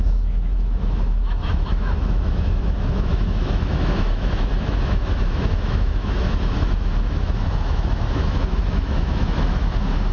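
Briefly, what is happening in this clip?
Wind roaring through the open door of a jump plane in flight, over the steady drone of the aircraft's engine.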